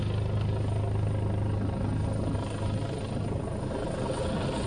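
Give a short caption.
A steady low engine drone that grows gradually louder, as if drawing nearer.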